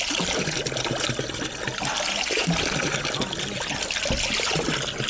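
Water running from a natural spring fountain's spout and splashing steadily, growing a little fainter near the end.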